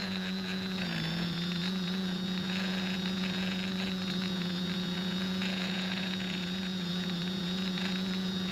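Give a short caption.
Electric motors and propellers of an X550 quadcopter humming steadily in flight, with a thin high whine above.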